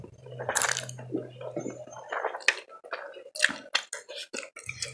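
Close-miked mouth sounds of a person eating instant noodles: irregular wet smacking and chewing, with a slurp of noodles about a second in. A low steady hum runs underneath and drops out for a few seconds in the middle.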